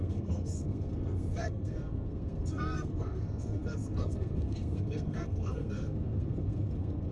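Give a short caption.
Steady low rumble of tyre and engine noise inside a car cruising at highway speed. A voice talks on and off over it.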